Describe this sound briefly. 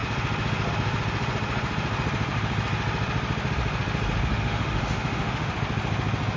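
Small gas engine of a Woodland Mills HM126 portable bandsaw mill idling steadily, with a few light clicks and knocks as the log is handled on the mill bed.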